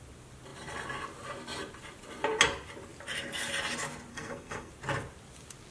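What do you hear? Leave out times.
Rubber toy wheel being worked along and off a steel axle rod on a 1960 Tonka pressed-steel tow truck: scraping and rubbing in several short stretches.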